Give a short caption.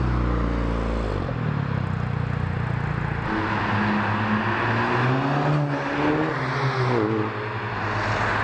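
Cars driving past one after another with their engines running and revving up as they pull away.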